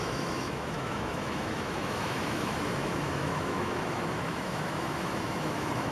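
Steady urban road traffic noise: a continuous hum of cars on a nearby street, with no distinct events standing out.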